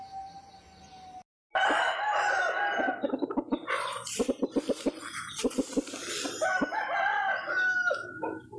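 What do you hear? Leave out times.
Chickens calling.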